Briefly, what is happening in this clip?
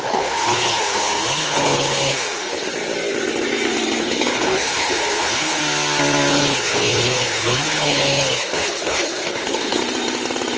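Jonsered 2186 two-stroke chainsaw running.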